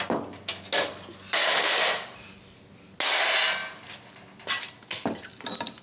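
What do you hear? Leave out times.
Hammer blows and clattering metal as the sheet-metal parts of a heater are smashed on concrete.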